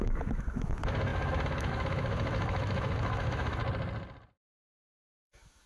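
A run of irregular thumps and knocks, heard underwater, then from about a second and a half in an outboard motor running steadily as it pushes an aluminum fishing boat along; the motor sound fades out about four and a half seconds in.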